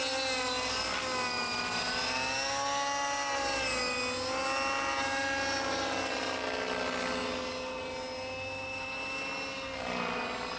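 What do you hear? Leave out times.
Align T-Rex radio-controlled helicopter, its rotor and drive whining in a steady stack of pitches.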